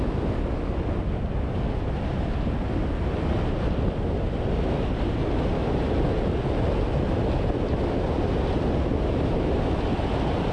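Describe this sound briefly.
Steady low rumble of a car driving: tyre and wind noise, even throughout.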